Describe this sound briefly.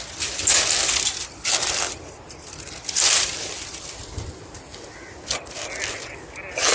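Dry brush twigs crackling and snapping under boots as a man treads on a pile of cut thorny branches, in irregular crunchy bursts.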